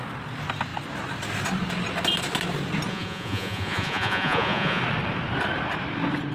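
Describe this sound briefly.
Passing motor vehicle traffic.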